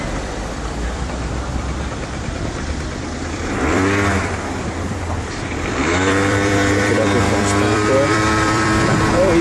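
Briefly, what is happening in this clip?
Moped engine running in town traffic.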